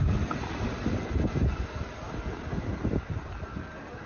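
City street noise: a steady low rumble with wind buffeting the microphone, and a few soft low thumps about one and a half and three seconds in.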